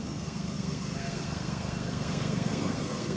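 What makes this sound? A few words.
engine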